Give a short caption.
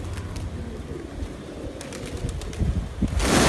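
A flock of pigeons cooing.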